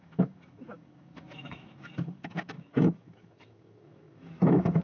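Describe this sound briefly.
A rusty metal generator fuel tank knocking and bumping against a concrete floor as it is tipped up and turned by hand.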